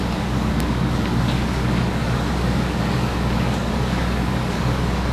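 Steady low drone of a Nordhavn trawler yacht's diesel engine running underway.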